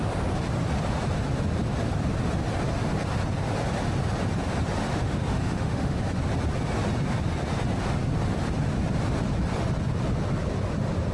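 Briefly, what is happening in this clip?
Steady road and wind noise of a car driving at speed: an even low rumble without breaks or distinct events.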